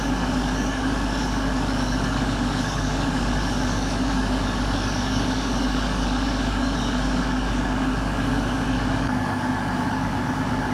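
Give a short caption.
Great Western Railway Class 802 bi-mode train's underfloor diesel engines idling with a steady drone.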